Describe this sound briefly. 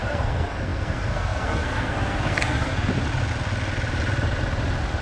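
Yamaha XT250 Serow's air-cooled single-cylinder engine running steadily at low road speed, heard from the rider's camera as a low rumble mixed with road and wind noise.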